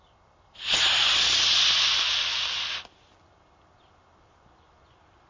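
Model rocket motor igniting and burning with a loud, even hiss for a little over two seconds as the rocket lifts off, cutting off sharply at burnout.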